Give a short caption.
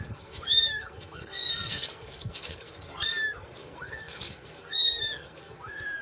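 Young kittens mewing repeatedly.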